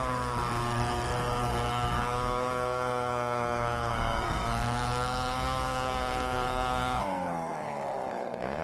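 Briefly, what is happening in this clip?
Stihl 070 two-stroke chainsaw ripping lengthwise through a log, the engine held at a steady pitch under load with a few brief sags.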